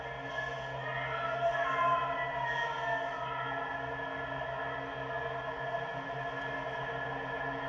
Kottbusser Tor, Kreuzberg, Berlin - railing, metal structures, contact